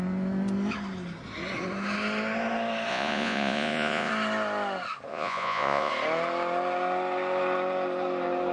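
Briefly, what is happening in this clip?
Drift car's engine held high and steady while its rear tyres screech in a long sideways slide.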